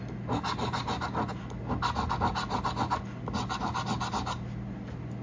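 A round scratcher coin scraping the latex coating off a scratch-off lottery ticket on a table. It goes in three runs of quick back-and-forth strokes, each a little over a second long.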